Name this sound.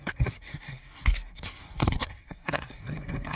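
helmet camera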